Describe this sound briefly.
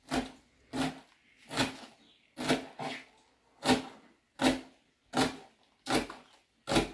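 Kitchen knife chopping collard-green leaves into thin strips on a plastic cutting board.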